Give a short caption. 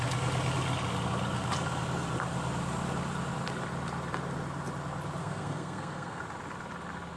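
Mercedes-AMG GT S twin-turbo V8 idling just after start-up, heard from behind at the exhaust.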